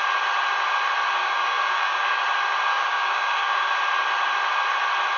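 Roco H0 model EDK 750 railway crane running its boom drive, a steady whir with a faint high tone held throughout as the jib lowers.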